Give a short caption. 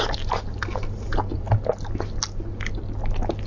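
Close-up ASMR biting and chewing of sauce-glazed beef on the bone, one bite after another with short pauses between.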